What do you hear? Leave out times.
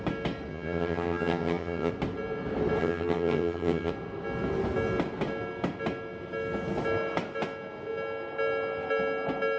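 Japanese railway level-crossing warning bell ringing steadily.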